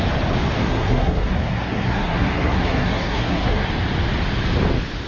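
Strong wind buffeting the microphone over the rush of Baltic Sea surf, easing briefly about four and a half seconds in.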